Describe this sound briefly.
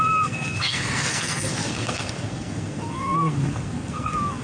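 Infant macaque calling over and over.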